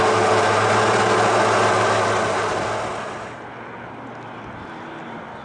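The 1955 Chevrolet Bel Air's fuel-injected engine idling steadily, heard close up from the engine bay. About two and a half seconds in it fades down to a quieter, more distant engine and road sound.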